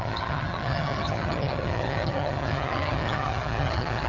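Basketball being dribbled on a hardwood court, with repeated thuds, over the noise of an arena crowd with voices in it. Short, sharp squeaks are scattered through.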